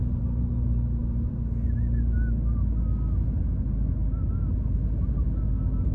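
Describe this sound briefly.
Car engine and road noise heard from inside the cabin while driving.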